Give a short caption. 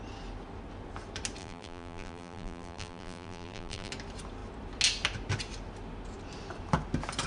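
Plastic housing and small metal parts of a disassembled hair dryer being handled and fitted together: irregular clicks, taps and light clatter.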